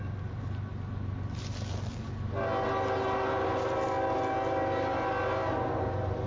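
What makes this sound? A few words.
train horn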